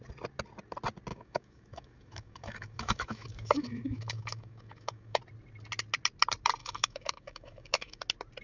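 Light clicks and taps of a plastic cup and utensil being handled, over a low hum. About six seconds in comes a quick run of crisp snips: scissors cutting into a thin plastic cup.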